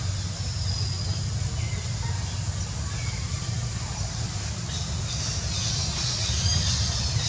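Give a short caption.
Outdoor background sound.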